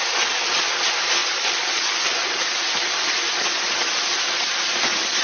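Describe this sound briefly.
Water spraying and churning in a steady, even rush.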